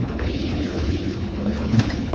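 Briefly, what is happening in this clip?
Handling noise from a phone being moved against clothing: irregular rubbing and small knocks.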